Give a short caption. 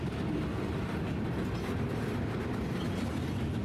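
A long string of freight gondola cars rolling past close by, with a steady rumble and wheels clicking over the rail joints.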